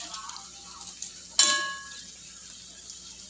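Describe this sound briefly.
A perforated metal spoon stirring sliced onions in oil in a kadai, with soft scrapes and light clinks.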